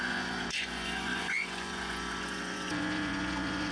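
Single-serve coffee machine brewing: its pump hums steadily as coffee streams into the mug, the hum changing tone about three seconds in.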